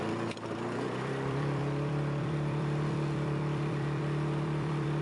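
Briggs & Stratton single-cylinder lawn mower engine just pull-started, its revs rising over the first second or so and then holding steady at a high, fast run. It is running too fast, which the owner puts down to governor springs and a governor flap clogged with dirt and not moving freely.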